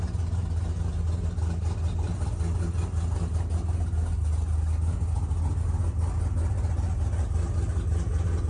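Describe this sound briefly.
A built 5.9-litre V8 race-truck engine idling loudly and steadily, with a deep, evenly pulsing low note.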